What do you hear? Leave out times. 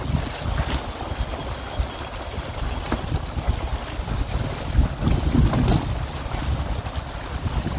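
Water sloshing and splashing around a person wading and pulling sticks out of a beaver dam, with a low wind rumble on the microphone.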